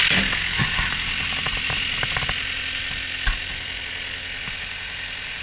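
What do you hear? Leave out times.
CAT 242B3 skid steer's diesel engine idling steadily.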